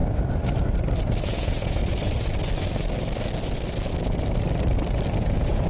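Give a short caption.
Go-kart engine running at speed through laps, heard from a camera mounted on the kart, with wind noise on the microphone; the high hiss thins out briefly several times.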